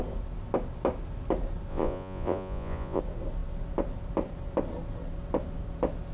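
Pen stylus tapping and clicking on a tablet screen during handwriting: a string of short, light, sharp taps about two a second, unevenly spaced, over a faint steady hum.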